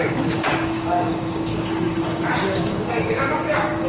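People's voices talking in the background, with one sharp knock about half a second in over a steady low hum.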